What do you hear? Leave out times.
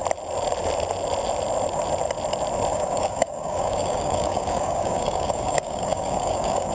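Steady rush of wind and road noise on a camera riding with a road bicycle on a fast downhill descent, dipping briefly a few times.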